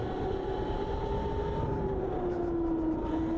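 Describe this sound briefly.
Go-kart engine running at speed.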